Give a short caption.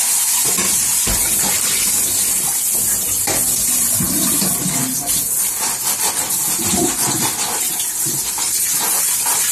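Dishes being washed by hand in a stainless steel sink: a sponge scrubbing a sudsy dish.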